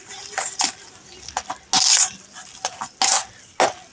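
A hand mixing spiced mashed boiled potato in a steel bowl: short, irregular squishing and scraping strokes of fingers through the mash and against the bowl, the loudest about two seconds in.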